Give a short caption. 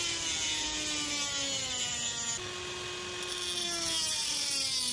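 A few light clicks.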